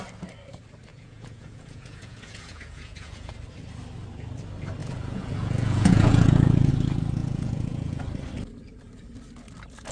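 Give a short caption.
Chickens clucking and a rooster crowing, with scattered knocks and clatter.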